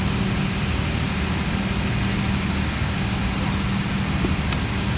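Steady low engine-like drone with a constant pitch, like a motor idling. A faint click comes near the end.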